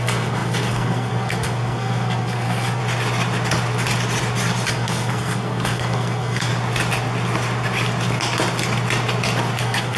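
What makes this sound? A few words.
paper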